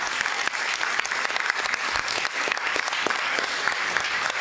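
An audience applauding: many hands clapping in a steady, dense patter after a successful board break.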